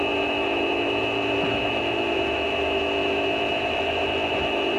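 Benchtop mini mill's spindle running steadily, a constant hum with a high whine. The end mill is being slowly fed down to touch off on the workpiece and is not yet cutting. A deeper hum joins about a second in and fades near the end.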